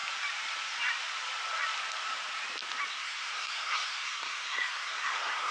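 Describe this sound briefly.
Lakeshore ambience: a steady soft hiss with faint distant bird calls. A few sharp ticks stand out.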